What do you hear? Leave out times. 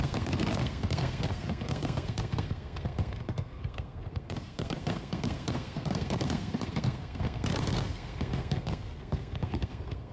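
Aerial fireworks display: shells bursting in quick succession, a dense run of bangs and crackles with hardly a gap.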